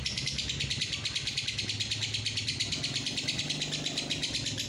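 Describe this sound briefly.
Fischer's lovebird giving its long 'ngekek' chatter.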